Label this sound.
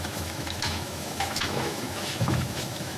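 room noise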